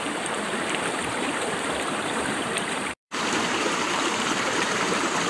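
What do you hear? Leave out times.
Swollen, muddy stream rushing and churning white over rocks, a steady water noise.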